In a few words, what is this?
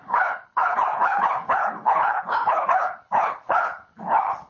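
dog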